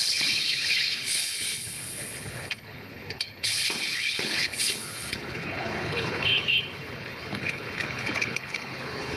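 Carbon dioxide hissing from a gas cylinder's carbonating valve as a glass bottle of water is charged into soda, in two long bursts that each cut off sharply, the second ending about halfway through. Then the carbonated soda is poured from the bottle into a glass.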